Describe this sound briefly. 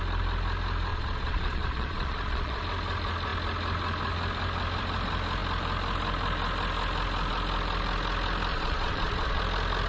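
1996 Ford F350's 7.3 L Power Stroke turbo-diesel V8 idling steadily, loudest near the open engine bay.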